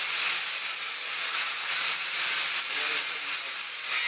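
Electric angle grinder with a sanding disc running steadily against a metal Model T wheel hub part, a dense high grinding hiss as the disc sands the metal.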